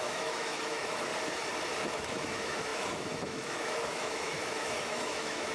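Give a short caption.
Freight train of flat wagons loaded with tank containers rolling past, a steady rush of wheels on rail with a faint held whine.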